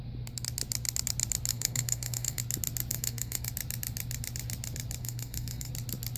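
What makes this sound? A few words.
wind-up toy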